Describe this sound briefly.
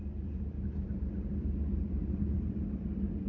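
A VL10 electric locomotive coupled to a twin-section 2M62 diesel locomotive approaches and passes, its rumble of wheels and machinery steadily growing louder.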